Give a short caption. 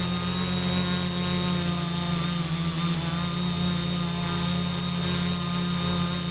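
Multirotor quadcopter's brushless motors and propellers running steadily in a hover.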